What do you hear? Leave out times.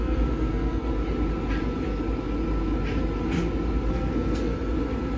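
Steady low rumble and hum inside a passenger train coach as the train pulls out of the station, with a faint constant whine above it. A few faint clicks come at irregular moments.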